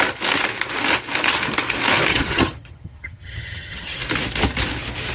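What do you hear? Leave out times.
Mylar foil balloon crinkling and crackling as hands squeeze and press it to push the air out, with two short pauses.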